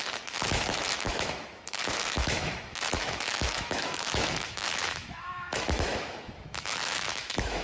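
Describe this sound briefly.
Aerial fireworks going off.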